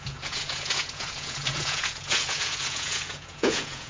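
Plastic trading-card packaging crinkling and tearing in the hands, a steady crackle of small rustles, with one sharp snap near the end.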